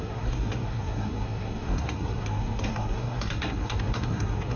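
Computer keyboard keystrokes as numbers are typed into data fields: a few scattered clicks, then a quick run of keystrokes about three and a half seconds in, over a low steady hum.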